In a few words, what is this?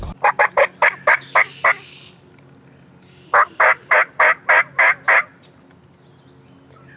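turkey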